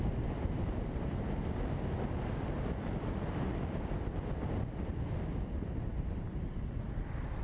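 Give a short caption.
Wind buffeting the microphone and road and tyre rumble from a BMW i3s electric car driving along, with no engine note.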